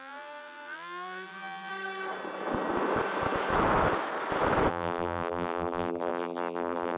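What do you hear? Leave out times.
Mini Talon RC plane's electric motor spinning up.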